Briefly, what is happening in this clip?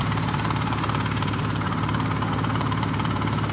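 Engine of a truck-mounted borewell drilling rig running steadily at constant speed, a loud even hum with a rushing noise over it.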